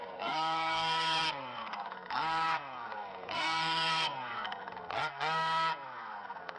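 HPI Baja 5B 2.0's two-stroke petrol engine through a DDM Dominator Fast Pipe tuned exhaust, blipped to full throttle about five times, one only a brief stab. Each time the pitch jumps up, holds for under a second, then winds back down toward idle. It settles to a steady idle for the last second and a half.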